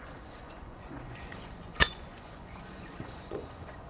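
A single sharp knock about halfway through, with a brief thin ringing after it, over a faint steady background.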